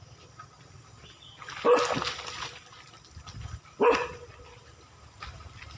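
A dog barking twice, each bark short and loud, about two seconds apart.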